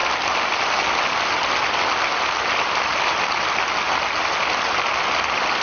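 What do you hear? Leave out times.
Large crowd applauding steadily, with no letup.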